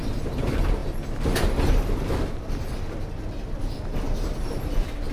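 Scania K230UB single-deck bus heard from inside while driving: the diesel engine runs under steady road and body noise, with a brief louder rush of noise about a second in.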